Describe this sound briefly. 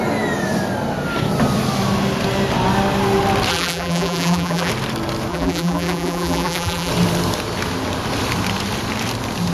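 Vacuum powder conveyor drawing PVB resin powder up a suction hose.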